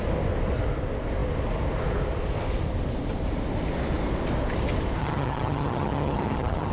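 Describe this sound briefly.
City road traffic heard from a bicycle moving among cars: a loud, steady rumble of engines and tyres without a break.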